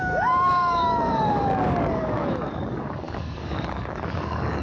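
Motorcycle ride noise with wind rushing over the microphone. In the first couple of seconds come a few short calls that rise and fall in pitch, then one long call that slides steadily down.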